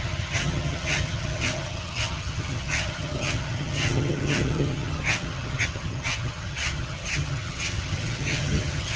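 Outdoor background: an uneven low rumble, with a faint high chirping repeating steadily about twice a second throughout.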